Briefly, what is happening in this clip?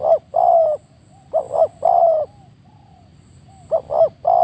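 Spotted dove cooing over and over.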